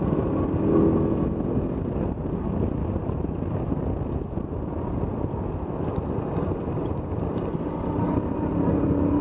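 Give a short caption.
KTM motorcycle engine running under way, its pitch rising and falling as the rider speeds up and eases off through the bends, with wind rushing over the microphone.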